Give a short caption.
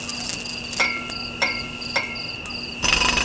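Crickets chirping in a steady night ambience.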